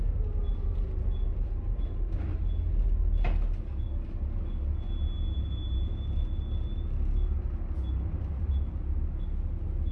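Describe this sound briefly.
Volvo B7TL double-decker's six-cylinder Volvo D7C diesel heard from inside the bus: the engine note falls as the bus slows to a stop.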